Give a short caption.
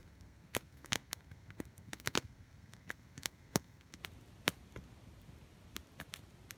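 Small wood campfire crackling with sharp pops.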